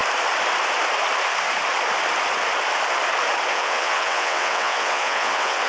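Steady rush of a shallow mountain river running over rocks and stones.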